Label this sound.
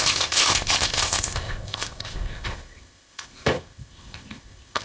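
trading cards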